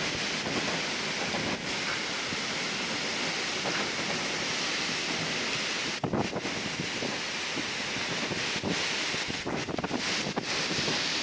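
Strong storm wind gusting through trees and palms: a loud, steady rushing noise.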